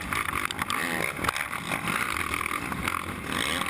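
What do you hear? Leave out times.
Four-stroke racing quad's engine running hard, heard from a camera mounted on the quad, mixed with a loud steady rushing noise.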